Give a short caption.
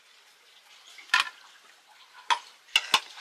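Metal ladle scooping cooked rice out of a metal pot and clinking against the pot and plate.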